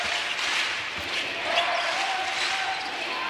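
A basketball dribbled on the hardwood court, with the steady noise of the arena crowd around it.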